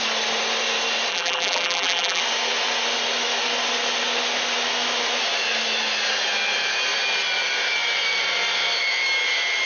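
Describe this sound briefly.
Homemade electric pipe-threading machine running steadily while its die head cuts threads onto black steel pipe, metal-cutting noise over the motor's hum.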